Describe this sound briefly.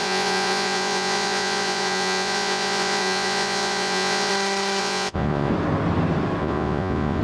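Scratchy rubbing noise with light clicks from hand-working a small corn-cob ring.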